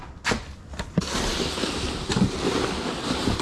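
Rummaging through a cardboard box of loose trash: a few knocks, then steady rustling and crinkling from about a second in.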